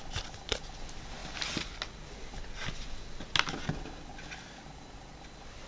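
Handling noise of a cardboard CD digipak: the disc slid into its sleeve, the case closed and set down on a wooden tabletop, heard as a scatter of short rustles and clicks that thin out over the last couple of seconds.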